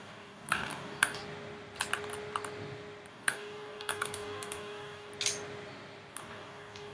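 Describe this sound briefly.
Computer keyboard keys and mouse buttons clicking irregularly, sometimes in quick clusters of a few clicks, over a faint steady hum.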